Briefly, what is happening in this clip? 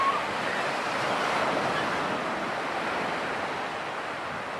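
Sea water splashing and wind on the microphone as a flock of gulls and sea lions feed at the surface on spawning herring.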